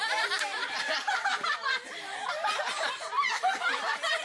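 A teenage boy and girls laughing together, in overlapping giggles and chuckles.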